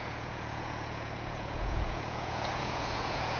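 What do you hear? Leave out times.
Motorcycle engine idling steadily while road traffic swells and fades past a few times.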